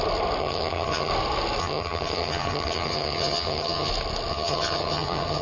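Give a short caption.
Bicycle rolling along city streets and over brick paving: a steady rumble of tyres and wind on the microphone, with frequent small knocks and rattles from the bike over the uneven surface.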